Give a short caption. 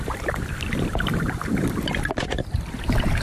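Wind rumbling on an action camera's microphone at the water's surface, with small waves lapping and splashing irregularly around bare feet in the sea.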